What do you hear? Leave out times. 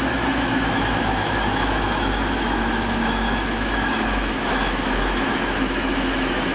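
Red DB Regio Class 612 diesel multiple unit passing close by, its engines running with a steady rumble over the rail noise.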